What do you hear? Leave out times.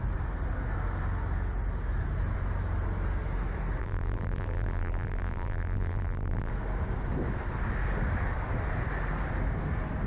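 Semi-truck diesel engine idling: a steady, unbroken low rumble.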